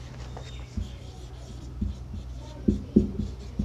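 Felt-tip marker writing on a whiteboard: soft scratchy strokes broken by several short ticks as the tip meets the board, most of them in the second half.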